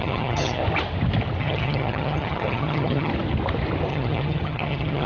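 Small waves lapping and splashing steadily, with wind on the microphone and a few light clicks and knocks now and then.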